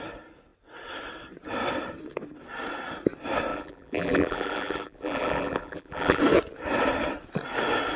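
A man panting hard and fast close to the microphone, about a dozen ragged breaths in and out, badly out of breath from exertion.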